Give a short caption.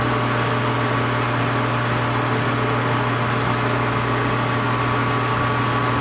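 Metal lathe running at a steady speed, a constant hum with several steady tones, as it cuts a plastic slide wheel.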